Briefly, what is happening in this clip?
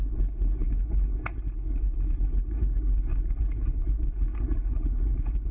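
Dog scooter wheels rolling over a gravel road, a loud steady rumble with a few sharp clicks.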